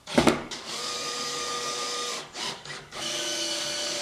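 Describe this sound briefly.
Cordless drill-driver driving screws into a board.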